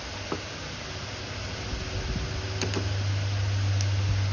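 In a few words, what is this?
pry tool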